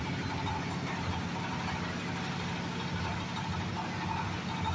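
Oil-palm loose-fruit threshing machine running steadily on test, its drive engine giving an even, unchanging drone.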